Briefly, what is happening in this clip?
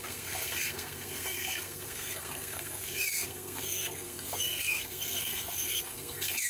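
Electric nail drill (e-file) running steadily with a white cone-shaped bit, sanding down a thickened, fungal ram's horn big toenail. Several short high squeaks come through as the bit works the nail.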